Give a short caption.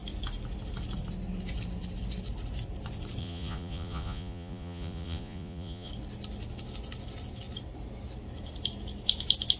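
Cleaning brush scratching at a pistol slide, scrubbing carbon from around the exposed firing pin.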